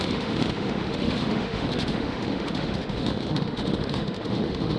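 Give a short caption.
Steady wind and road noise from a road bicycle riding at speed, heard through a handlebar-mounted camera's microphone, with a few sharp clicks.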